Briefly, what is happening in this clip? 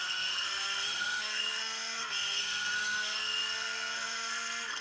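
Onboard sound of a superkart's twin-cylinder two-stroke engine at full throttle, held high in its revs around 13,000 rpm.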